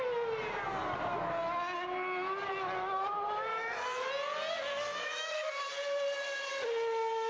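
Formula One car engine taking a corner: the pitch falls as it slows in, then climbs as it accelerates out, with quick upshifts about four and a half, five and a half and six and a half seconds in. After that it holds a steady high note as the car pulls away.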